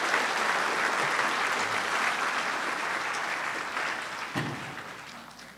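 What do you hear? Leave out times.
An auditorium audience applauding.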